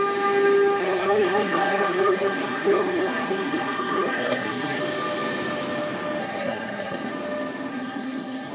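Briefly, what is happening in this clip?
A DB Class 186 (Bombardier Traxx) electric locomotive passes close by with a steady whine from its traction equipment, growing louder as it approaches.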